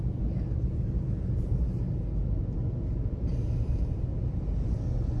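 Steady low rumble of a car's engine and tyres, heard from inside the cabin as the car drives slowly.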